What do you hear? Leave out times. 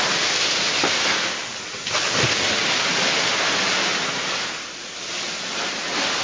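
Ski boot clicking into a binding, with a few sharp clicks and knocks.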